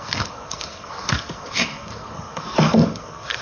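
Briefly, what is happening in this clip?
Foil trading-card packs crinkling and rustling as they are handled and laid out on a stone countertop.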